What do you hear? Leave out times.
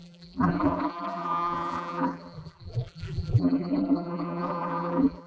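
Lions growling while attacking an African buffalo, mixed with the buffalo's long, bending bellowing calls. The calls come in several long bouts with short pauses between them.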